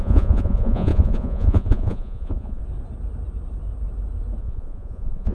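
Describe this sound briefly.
Car interior road and engine rumble picked up by a dashboard camera.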